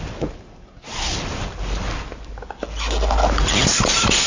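Hand pump inflating a long twisting balloon: a rushing hiss of pumped air starts about a second in and grows louder near the end, with short rubbing and squeaking noises of the rubber and pump.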